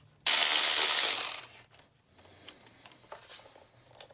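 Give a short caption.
Power ratchet run in two bursts.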